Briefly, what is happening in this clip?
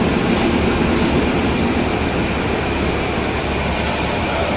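Interior noise of a NABI 40-SFW transit bus under way, heard from the rear seats: its Cummins ISL9 diesel engine running under a steady low rumble of road and tyre noise, with a faint steady high whine.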